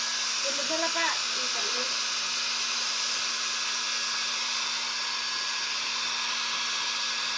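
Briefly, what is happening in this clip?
Hair dryer running steadily, an even blowing rush with a constant low hum and a thin high whine.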